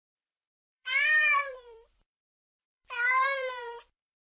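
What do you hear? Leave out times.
Domestic cat meowing: a drawn-out meow falling in pitch, a brief noisy burst.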